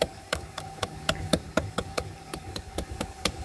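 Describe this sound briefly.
Hands patting and slapping a flexible silicone stone-texture stamp mat pressed onto fresh cement on a wall, printing the stone pattern.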